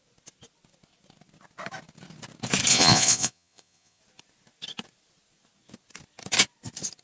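Craft handling noise: a short burst of rattling and scraping about two and a half seconds in as a plastic protractor is laid on a wooden board, then a few faint scratches near the end as a pen marks the board along it.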